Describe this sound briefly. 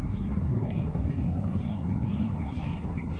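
Steady low wind noise on the microphone outdoors.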